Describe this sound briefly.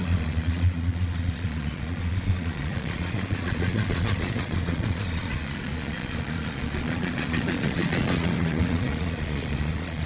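Double-stack intermodal freight cars rolling past: a steady rumble and clatter of steel wheels on the rails.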